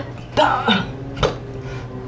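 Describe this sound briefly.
A woman speaking in short, broken phrases.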